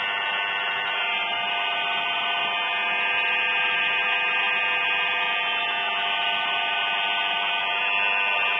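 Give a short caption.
Steady electrical hum with a rough buzzing edge from an oxyhydrogen (HHO) torch rig running with its small flame lit, the generator drawing about 13 A. It holds one even level with no breaks.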